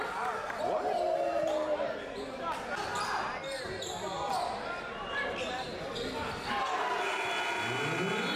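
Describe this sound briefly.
Basketball being dribbled on a hardwood gym floor during live play, with crowd and player voices echoing around a large gymnasium.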